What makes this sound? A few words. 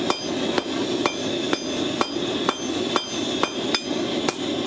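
hammer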